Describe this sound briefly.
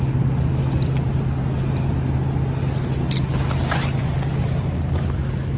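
Handling noise from a brown trout being unhooked in a wooden landing net.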